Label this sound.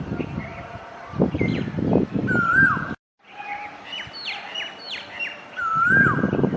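koel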